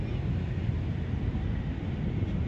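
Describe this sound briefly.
Steady rushing noise of water pouring out of a drain outlet into the river, with wind buffeting the microphone.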